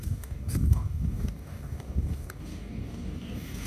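A person and a golden retriever walking on a paved sidewalk: footsteps with light clicks and clinks from the dog's chain collar and leash, over a low rumble on the microphone that is loudest about a second in.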